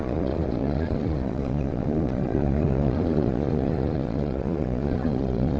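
Steady low roar of a wave pool's water churning and breaking as its waves roll through.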